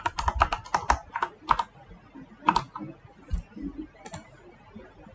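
Typing on a computer keyboard, entering a string of digits: a quick run of about ten keystrokes, then a few scattered taps, one of them louder.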